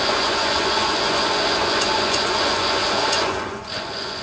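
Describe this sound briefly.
Small metal lathe driven by a 550 W brushless servo sewing-machine motor, running with a steady high whine and a mechanical gear clatter.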